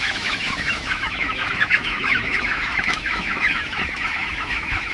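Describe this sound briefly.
A large flock of 22-day-old broiler chickens clucking and peeping continuously, many birds at once.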